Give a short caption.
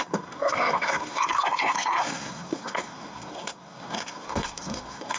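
Kitchen knife slicing tomatoes and red onion on a wooden cutting board: a long run of sharp taps as the blade meets the board.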